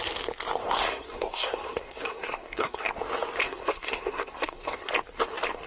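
A person eating close to the microphone: irregular crunchy bites and chewing, several small crunches and wet mouth clicks a second, as of raw greens eaten with a dipping sauce.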